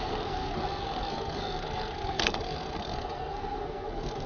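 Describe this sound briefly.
Chainless road bicycle coasting downhill.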